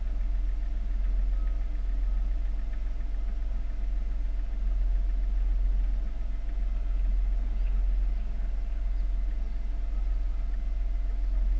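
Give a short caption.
A stopped Smart car's engine idling steadily, heard from a camera mounted on the car, mostly a low rumble with a constant hum above it.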